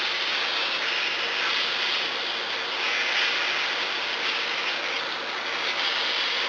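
Chopped vegetables sizzling in a pan as they are stirred with a spatula: a steady hiss.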